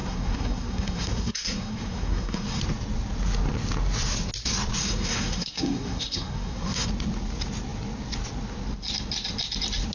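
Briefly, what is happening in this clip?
Small metal clicks and scrapes from a Victorinox Compact Swiss Army knife being handled and its tools worked, scattered and irregular, over a steady low rumble.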